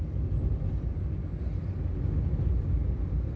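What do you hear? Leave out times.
Steady low rumble of a small car driving along city roads.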